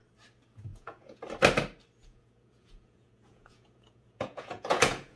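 Small plastic toy bottles and cans being picked up and knocked together on a wooden tabletop: light scattered clicks, with a louder clatter about one and a half seconds in and another, longer one about four and a half seconds in.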